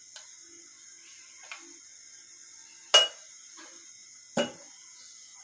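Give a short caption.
Steel kitchenware clinking as a steel oil container is handled and set down. A few faint taps come first.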